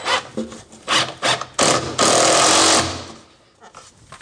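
DeWalt cordless impact driver driving a long screw into a wall plug to fix a shelf to the wall. It runs in a few short bursts, then once more for about a second with a rapid rattle, and winds down.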